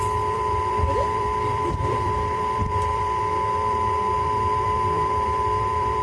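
Passenger train rolling slowly, heard from inside the coach: a low rumble with a steady hum over it.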